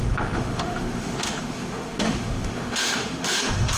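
Hand wrench at work on bolts in an engine bay: a few scattered metal clicks, then several short ratcheting strokes from about three seconds in.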